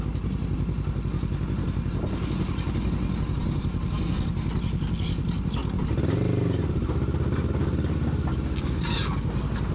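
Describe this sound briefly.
Kawasaki Versys 650 parallel-twin engine running at low speed on a rough dirt track.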